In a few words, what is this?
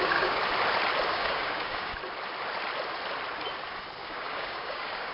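stream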